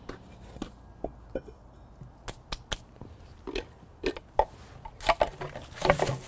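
Steel coring bits and drill bits being handled and set down on a concrete slab: scattered metallic clinks, knocks and scrapes, with a quick run of sharp clinks about two seconds in and a busier cluster near the end.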